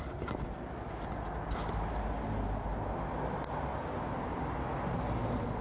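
Steady low motor-vehicle engine rumble, with a few sharp knocks and clicks in the first second and one more click about halfway through.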